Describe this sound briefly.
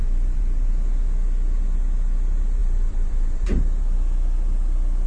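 Steady low rumble of a moving sleeper bus.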